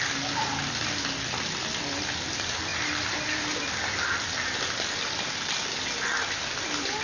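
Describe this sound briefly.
Birds calling on and off over a steady hiss, with faint voices in the background.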